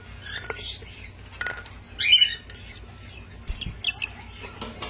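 Lutino peach-faced lovebirds making short squawks and squeaks scattered through, the loudest about two and a half seconds in, with some scratchy clicks.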